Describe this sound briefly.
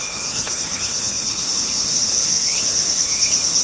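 High-pitched insect chorus.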